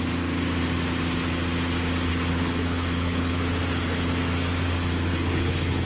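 Truck engine running steadily while driving, heard from inside the cab as a constant low drone with road noise over it.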